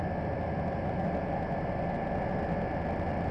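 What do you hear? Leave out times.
Cabin noise of a Messerschmitt-Bölkow-Blohm BO 105 twin-turbine helicopter in flight: steady engine and rotor-transmission noise with a low rumble and a thin, steady high whine.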